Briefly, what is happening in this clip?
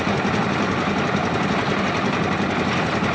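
Lift concrete mixer machine (dhalai machine) running steadily, its engine and turning drum making a continuous rattling drone, with a few brief clatters standing out.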